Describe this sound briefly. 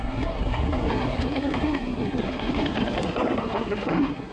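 Mountain bike ridden down rough, flowy singletrack: tyres rolling over dirt and stones, with many small knocks and rattles from the bike and a steady low hum.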